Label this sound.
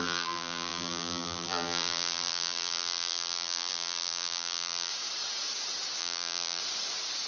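steam locomotive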